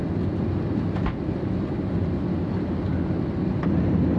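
Steady low rumble and hiss inside the cabin of an Airbus A320neo parked on the stand, with two faint clicks, one about a second in and one near the end.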